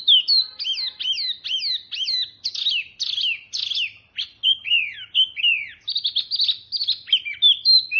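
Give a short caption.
A caged wambi (hwa mei mini) singing loudly in fast runs of rapid, downward-slurred whistled notes.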